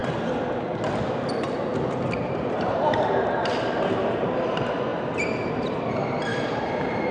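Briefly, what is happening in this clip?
Badminton rally in a large echoing hall: repeated sharp racket hits on the shuttlecock and brief high squeaks of court shoes, over a steady background of voices.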